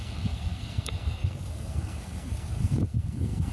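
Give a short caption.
Quantum 614 power wheelchair driving on concrete: its electric drive motors running and solid tyres rolling, with wind buffeting the microphone.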